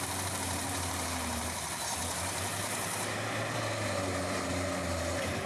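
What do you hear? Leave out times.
Heavily loaded diesel log truck's engine running under load as the truck passes close, its pitch stepping up and down several times with the revs.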